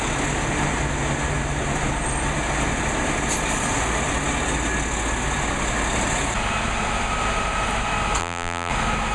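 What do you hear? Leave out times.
Tour coach idling close by: a steady low engine rumble with a constant hum.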